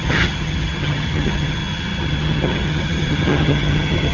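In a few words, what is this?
steam train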